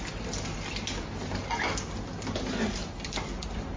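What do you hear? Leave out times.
Plates and cooking utensils being handled on a kitchen counter: scattered light knocks and scrapes.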